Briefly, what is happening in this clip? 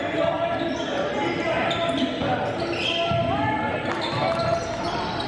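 A basketball being dribbled on a hardwood gym floor during play, with a steady mix of players' and spectators' voices, echoing in a large gymnasium.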